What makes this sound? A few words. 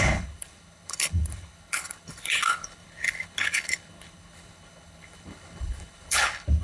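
water tap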